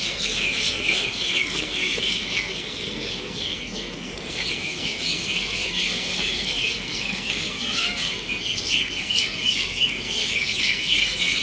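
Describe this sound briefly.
Many small birds chirping continuously, a dense overlapping chorus of short, high chirps.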